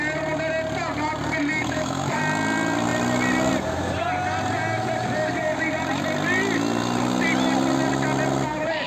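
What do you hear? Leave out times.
Diesel engines of a Sonalika DI 745 and a New Holland 5620 tractor running flat out under heavy load, pulling against each other in a tug of war.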